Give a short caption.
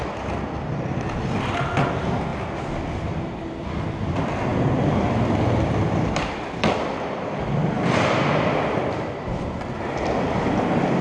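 Skateboard wheels rolling continuously over a concrete skatepark floor and ramps, with a few sharp clacks of the board hitting the ground.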